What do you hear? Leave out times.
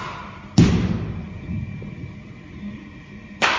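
Four sharp batting-practice impacts ringing and echoing in an indoor batting cage: bat-on-ball cracks and balls striking the netting or walls.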